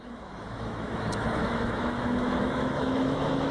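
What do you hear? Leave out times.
Freightliner Cascadia semi-truck's diesel engine running, growing slowly louder as the truck approaches.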